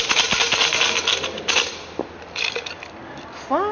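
A cup of numbered Chinese fortune sticks shaken hard, the sticks rattling fast against each other and the cup for about two seconds, then a second short shake.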